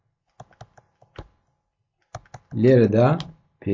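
A quick run of about six light clicks and taps in the first second and a half, typical of a stylus tapping and writing on a graphics tablet.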